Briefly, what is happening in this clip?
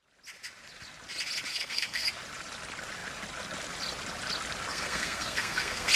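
Outdoor nature ambience: bird chirps over a steady hiss like running water, starting after a moment of silence.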